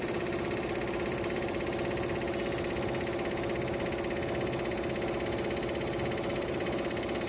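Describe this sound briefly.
Maatri Lejia multi-head computerized embroidery machine running, its needle heads stitching into a woven mat. The sound is an even mechanical running with a steady hum.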